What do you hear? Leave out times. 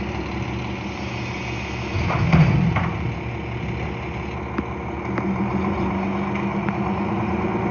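Front-load garbage truck's diesel engine running.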